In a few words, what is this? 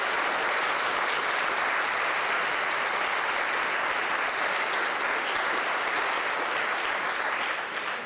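applause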